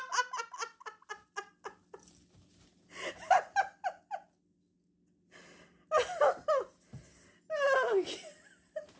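A person laughing in several bursts of quick, repeated ha-ha sounds, with pauses in between.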